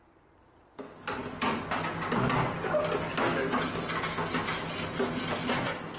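After about a second of near silence, dishes, pots and cutlery clatter at a kitchen sink, with tap water running into a steel pot, over a low steady hum.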